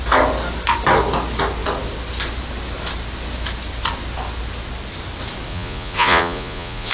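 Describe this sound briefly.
Ping-pong ball clicking off paddles and the tabletop during a rally.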